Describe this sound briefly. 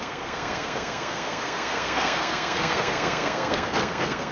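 Road noise inside a moving car's cabin: a steady rush of tyres, engine and wind.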